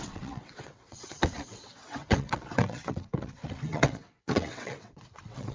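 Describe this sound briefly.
Black Converse high-top sneakers and their cardboard shoebox handled on a tabletop: a run of irregular knocks and taps as the shoes and box are moved and set down, with rustling as the paper stuffing is pulled out of a shoe.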